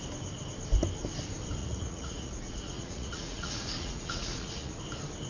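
Crickets chirping in a steady pulsing trill, with a single thump about half a second in.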